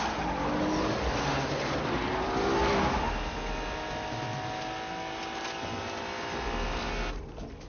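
Car engines revving hard at speed, their pitch climbing and falling, with a loud rush of tyre noise over the first few seconds. Near the end the high part of the sound cuts off suddenly and it turns dull.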